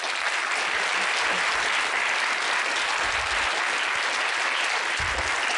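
Audience applauding: dense, steady clapping from a seated crowd.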